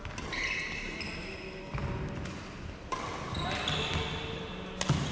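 Badminton rally on a wooden sports-hall court: sharp racket strikes on the shuttlecock, the loudest near the end, with footfalls on the floor and voices in the hall.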